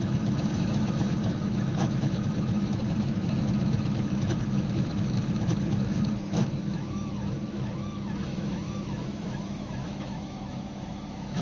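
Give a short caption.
CTC i3 Pro B Prusa-clone 3D printer printing: its stepper motors and fans make a steady whir as the print head moves, with a few short tones gliding up and down and faint clicks now and then.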